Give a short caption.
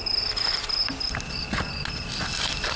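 Crickets chirping in a faint night ambience: a fast, even pulsing high chirp over a steady thin high tone.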